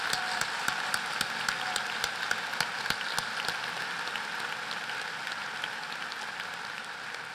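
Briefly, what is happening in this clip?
Large audience applauding in a steady wash of clapping.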